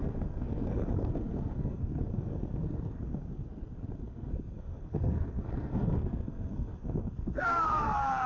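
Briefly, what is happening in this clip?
Wind rumbling on the camera microphone while walking outdoors, with scattered knocks of handling.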